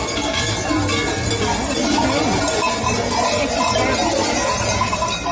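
Large cowbells worn at the waist of a horned, fur-costumed Krampus figure clanging repeatedly as the wearer moves, with crowd chatter behind.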